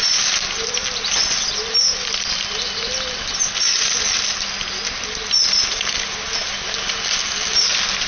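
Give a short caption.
Small animals in a pen.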